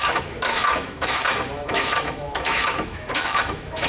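Hand ratchet with a 19 mm socket clicking in short bursts on each back-swing, about one every two-thirds of a second, as it tightens a bolt down.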